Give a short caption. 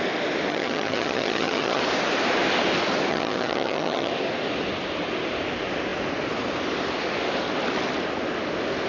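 Ocean surf breaking and washing up a beach.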